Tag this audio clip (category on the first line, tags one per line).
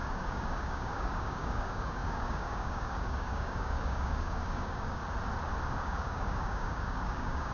Soundscapes > Nature
raspberry-pi
nature
phenological-recording
soundscape
meadow
natural-soundscape
field-recording
alice-holt-forest